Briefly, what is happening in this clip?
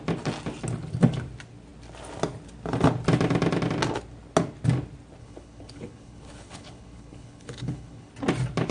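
Cauliflower florets being snapped apart by hand and dropped into a stainless steel pot, with irregular knocks and thunks as pieces land and the plastic cutting board is tipped over the pot.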